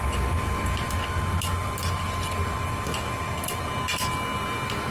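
Scattered light clicks and ticks of metal tweezers picking at the parts inside an opened iPhone 7, over a low steady hum.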